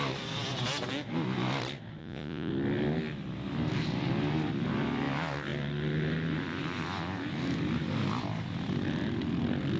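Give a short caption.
Several motocross bikes revving hard as they ride past close by, one after another, on a dirt track. The engine pitch repeatedly climbs and drops as they accelerate and change gear.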